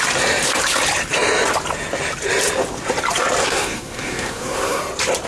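Irregular footsteps and scuffs on a tunnel's dirt floor, with heavy, labored breathing.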